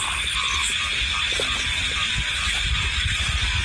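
Frogs croaking in a steady night chorus, short calls repeating several times a second. In the second half, footsteps and rustling on a muddy path add low thuds.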